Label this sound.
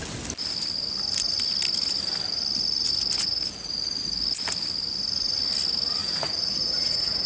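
insect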